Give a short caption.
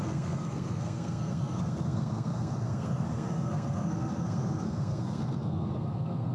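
Airliner cabin noise in cruise flight, heard from a window seat: a loud, steady low rush of engines and airflow.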